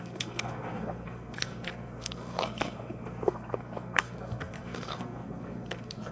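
Close-up biting and chewing of braised pig's trotter gnawed off the bone: a run of irregular small smacks, clicks and crunches. A low steady hum runs underneath.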